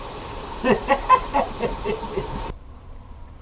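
Kimchi stew boiling hard in a lidded pot, a steady hiss of steam and bubbling that cuts off suddenly about two and a half seconds in. A short burst of laughter sounds over it in the middle.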